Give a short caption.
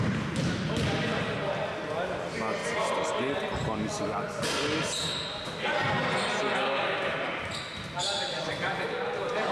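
Basketball game sounds in a large gym: a ball bouncing on a hardwood court with scattered knocks, under a steady clamour of players' voices that echoes in the hall.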